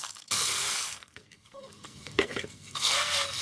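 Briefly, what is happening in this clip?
Clams being washed by hand, with water splashing and shells clattering against each other in a basin.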